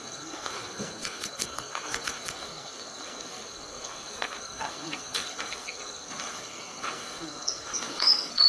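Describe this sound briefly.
Malaysian pied fantail singing: several phrases of high, squeaky notes, each run stepping downward in pitch, over a steady high insect drone.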